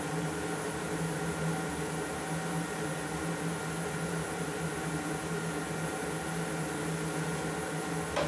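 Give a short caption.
Steady hum and rush of a workshop dust collector running while the drum sander stands stopped.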